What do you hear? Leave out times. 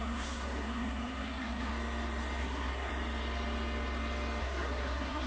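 Mortar boom pump truck's engine running steadily under load, driving the hydraulics while the boom is folded away after pumping.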